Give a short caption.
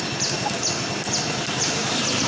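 Outdoor ambience.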